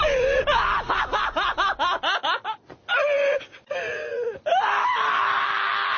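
Shiba Inu screaming while restrained and having its paw handled: a run of quick rising-and-falling yelps, then one long, loud held scream from about four and a half seconds in.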